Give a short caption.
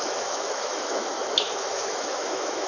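Breadcrumb-coated lauki koftas deep-frying in hot oil in a pan: a steady, even sizzle.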